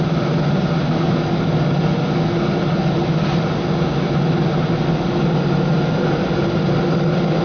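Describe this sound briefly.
A small electric motor running steadily with a low hum and no break.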